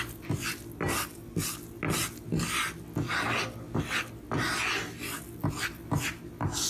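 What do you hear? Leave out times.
Wooden spoon scraping and stirring a bubbling butter-and-flour roux in a nonstick frying pan.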